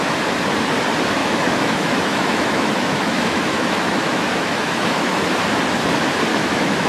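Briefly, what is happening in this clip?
Waterfall rushing steadily: a dense, even sound of falling and churning water with no breaks.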